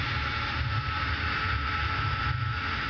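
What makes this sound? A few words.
snowmobile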